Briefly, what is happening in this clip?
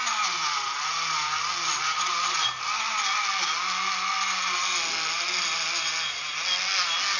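Handheld rotary tool running a small wire brush against rusty steel: a steady high motor whine with the scratchy hiss of the bristles on metal.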